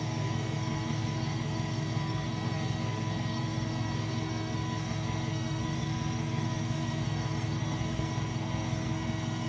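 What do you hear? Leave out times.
Washing machine's hotwired brushed commutator universal motor running steadily, turning the drum, a steady hum with several constant whining tones.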